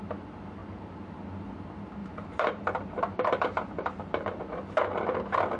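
Round plastic ball-in-track cat toy rattling and clicking irregularly as a kitten bats at it, the ball and plastic clattering in a busy run from about two seconds in.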